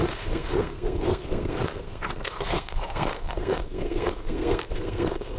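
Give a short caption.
Close-up crunching and chewing of frozen shaved ice.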